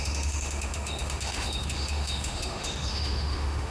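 Mountain bike rear hub freewheel ticking as the wheel turns without pedalling: a fast even run of clicks, about ten a second, that slows and stops before halfway. Birds chirp in the background.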